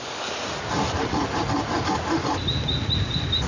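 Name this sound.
tent fabric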